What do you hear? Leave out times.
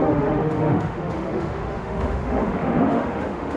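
Jet roar from a formation of Blue Angels F/A-18 Super Hornets in flight: a loud, rumbling noise that swells and fades unevenly.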